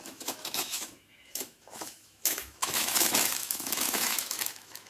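Plastic craft stencil sheets and their packaging crinkling and rustling as they are handled and leafed through. Short scattered rustles at first, then a longer, louder spell of steady crinkling from about halfway that stops shortly before the end.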